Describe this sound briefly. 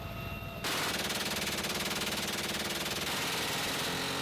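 GAU-18 .50-calibre machine gun (an M2 Browning) firing from a helicopter's open door in five bursts.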